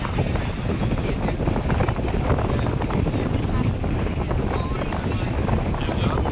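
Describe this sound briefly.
Wind buffeting the microphone, a loud steady rumble heaviest in the lows, with indistinct voices underneath.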